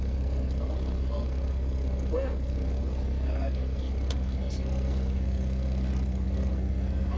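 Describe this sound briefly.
Steady low drone of a car's engine and road noise heard inside the cabin, with a couple of brief knocks early on.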